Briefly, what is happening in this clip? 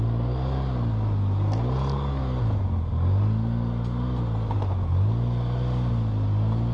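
Polaris Sportsman 700 ATV engine running under way.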